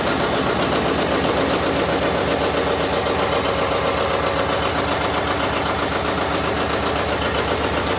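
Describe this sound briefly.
John Deere tractor engine idling steadily, heard up close at the operator's platform.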